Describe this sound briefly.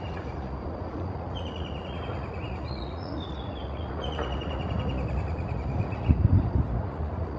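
White-throated kingfisher calling loudly.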